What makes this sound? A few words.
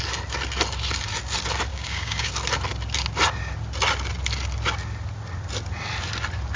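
speed leveler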